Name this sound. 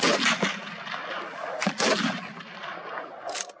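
gunshot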